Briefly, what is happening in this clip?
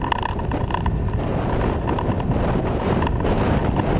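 Rattle and road rumble of a bike-share bicycle being ridden over city pavement, picked up close by a handlebar-mounted camera, with frequent small clicks from the bike and mount over bumps.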